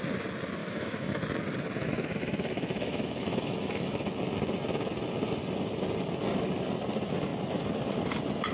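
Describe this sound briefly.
Restored No 42 one-pint Companion brass kerosene blow torch burning, its pressurised burner giving a steady rushing noise.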